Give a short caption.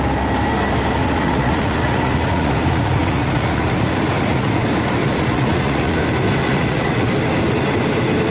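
V/Line N Class diesel-electric locomotive, an EMD two-stroke V12, pulling a loco-hauled passenger train away from the platform. The engine runs under load with several whines climbing steadily in pitch as the train gathers speed, and a deep rumble builds as the carriages roll past.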